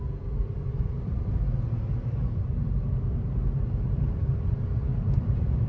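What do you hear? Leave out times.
A 2009 Honda Civic LX being driven, its 1.8-litre four-cylinder engine and the road making a steady low rumble.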